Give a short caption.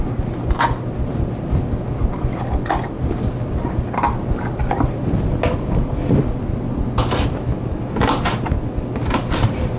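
Kitchen knife cutting raw peppers on a plastic cutting board.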